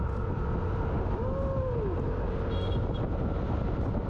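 Road noise from a vehicle on the move: a loud, steady rumble of engine and wind. A short tone rises and falls about one and a half seconds in.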